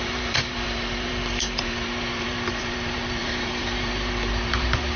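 Sumsour 858D hot air rework station blowing steadily with a fan hum and hiss. A spring-loaded solder sucker snaps sharply about half a second in, with further sharp clicks about a second later and near the end.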